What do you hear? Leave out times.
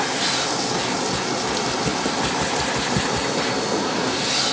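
JPT KVC60 twin-motor industrial wet-and-dry vacuum cleaner running on one of its two motors, a steady rush of suction as its round brush nozzle is scrubbed over car floor carpet, picking up dirt and grit. Brief louder hissing swells come several times.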